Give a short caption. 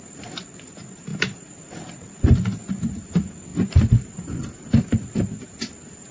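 Screwdriver turning the screws of a Mauser M48 rifle's buttstock sling swivel and buttplate: scattered small clicks, scrapes and taps of metal on metal and wood.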